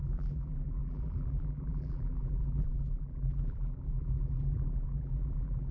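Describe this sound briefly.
Steady road and engine rumble of a Jeep Avenger with the 1.2 turbo petrol three-cylinder, driving along.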